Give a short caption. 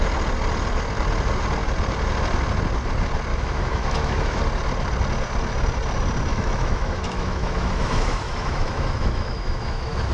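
Straight-piped 6.5-litre turbo-diesel V8 of a 1996 Chevrolet K1500 pulling uphill under load, its exhaust a loud low drone.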